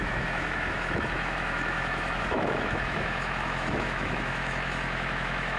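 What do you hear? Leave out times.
John Deere 970 compact tractor's three-cylinder diesel engine running steadily at idle.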